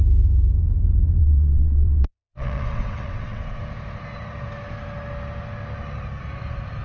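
Heavy diesel engine of a John Deere 8360R tractor running, a deep, loud rumble. After a brief break about two seconds in, it runs softer and steadier, with a faint whine that wavers in pitch.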